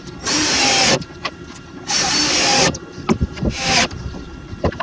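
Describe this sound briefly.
Cordless drill-driver driving screws into the timber rails of a frame, running in short bursts.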